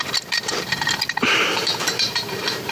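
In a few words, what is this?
ratchet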